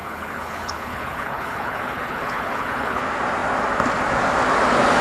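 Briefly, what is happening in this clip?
A vehicle passing by.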